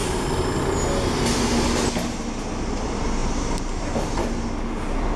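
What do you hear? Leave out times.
Volvo B12M articulated bus running: the diesel engine rumbles under a steady wash of road and body noise.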